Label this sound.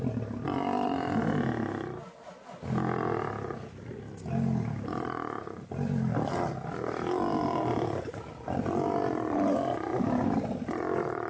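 lion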